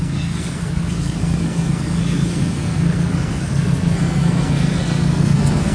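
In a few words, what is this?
ambient noise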